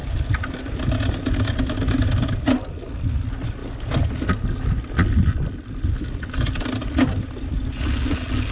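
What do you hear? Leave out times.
A cyclocross bike being ridden hard over rough ground: a constant low rumble of wind and ground on the microphone.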